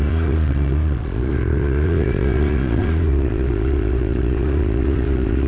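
Dirt bike engine running under throttle as the bike is ridden through thick, loose trail dirt. The engine pitch dips and rises slightly partway through.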